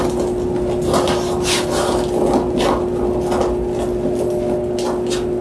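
Deco mesh being gathered and scrunched by hand, giving a string of short, scratchy rustles and crinkles over a steady background hum.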